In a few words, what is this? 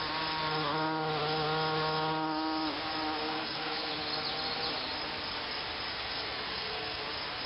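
bumblebee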